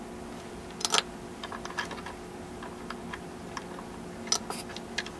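Scattered light clicks and knocks of handling: the circuit board is repositioned in the plastic clamp jaws of a helping-hands vise. The loudest come about half a second in and again past the halfway point, over a faint steady hum.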